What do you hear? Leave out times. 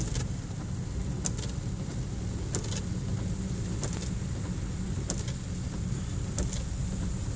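Steady car-cabin rumble of engine and tyres while driving along a flooded road.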